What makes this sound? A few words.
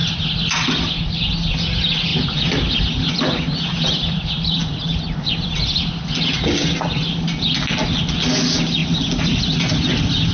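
snowmobile dolly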